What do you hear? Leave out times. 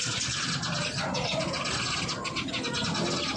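A dense chorus of birds calling in the trees: a continuous high, rapid chittering.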